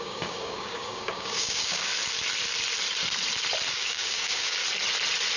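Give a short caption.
Hot oil sizzling in a wok while a metal spatula stirs, scraping and clicking against the pan.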